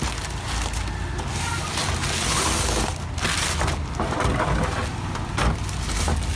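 Plastic film being pulled off a metal DVR case, crinkling and rustling, with a few sharp knocks, the loudest about five and a half seconds in.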